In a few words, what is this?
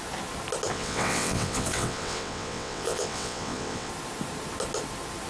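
computer mouse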